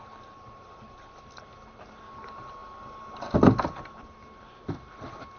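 A long-handled hand net is brought to a plastic box of caught fish. A short clatter of knocks and thumps comes about three and a half seconds in, and a single smaller knock follows a second later.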